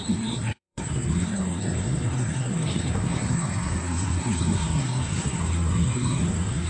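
Outdoor ambience: many short bird chirps over a steady low rumble, with a constant thin high-pitched whine. The sound cuts out completely for a moment about a second in.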